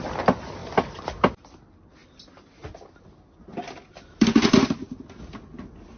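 Handling noise: a few light knocks and clicks, then about halfway through a short loud burst of plastic rustling and clatter as a small plastic waste bin and its bag liner are handled.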